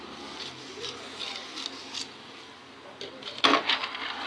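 Pattern paper rustling softly as a hand smooths and presses it flat on a table, with one brief, much louder rustle about three and a half seconds in.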